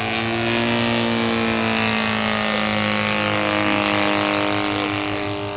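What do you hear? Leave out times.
Saito FG-61TS 61cc four-stroke gas twin engine of a radio-controlled XCub model airplane in flight, running steadily.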